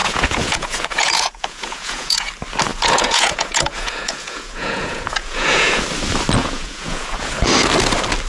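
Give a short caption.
Footsteps in snow with a person's breathing.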